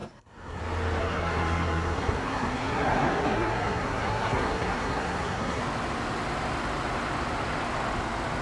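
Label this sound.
car engine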